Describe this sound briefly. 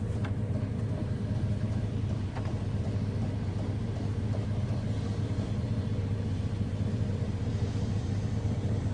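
Engine of a well-service pump truck idling steadily with a constant low hum.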